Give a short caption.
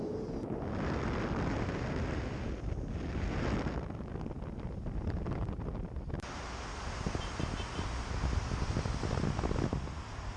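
Airflow buffeting a helmet camera's microphone during a paraglider flight, a steady low rumble of wind noise.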